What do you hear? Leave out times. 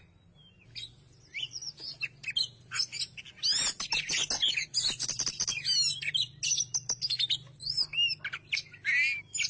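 Oriental magpie-robin singing a long, varied run of sharp whistled phrases. The notes rise and fall, are mixed with clicks, and come in quick bursts separated by short pauses.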